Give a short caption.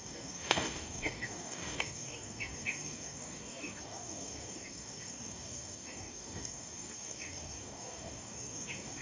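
A steady, high-pitched chorus of insects shrilling through the whole stretch, with scattered short chirps and faint clicks.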